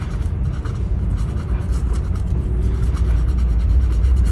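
Foam-tipped cleaning swab scrubbing rapidly back and forth over a chip on a TV mainboard, wiping off old thermal paste residue. It makes a quick, continuous scratchy rubbing over a steady low hum.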